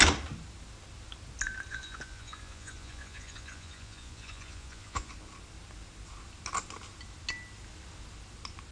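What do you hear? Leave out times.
Glassware and dishes clinking on a table during a meal.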